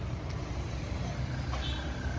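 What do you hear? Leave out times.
Steady low rumble of outdoor background noise, with a few faint short high-pitched calls over it.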